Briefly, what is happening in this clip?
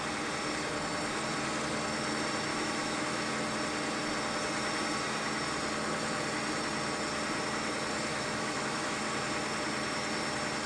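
A Ford F450's 6.4L Power Stroke diesel running at a steady idle-like speed with an even, pitched hum, powering the bucket truck's hydraulic boom.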